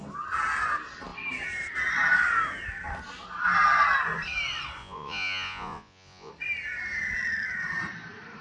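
Recorded dinosaur calls from the park's outdoor loudspeaker: a run of animal screeches and cries, several falling in pitch. They start about half a second in and fade out near the end.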